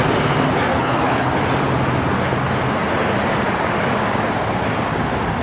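Steady road traffic noise from cars passing on a busy city street: tyres and engines going by. A low engine hum runs under it and fades out a little past the middle.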